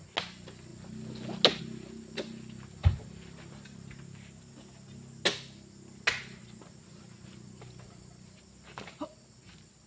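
Several sharp knocks and clicks at irregular intervals over a low steady hum that fades out about seven and a half seconds in.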